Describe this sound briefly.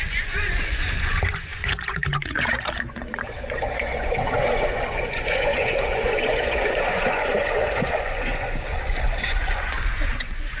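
Pool water sloshing and splashing around a camera held half in the water, over a heavy low rumble.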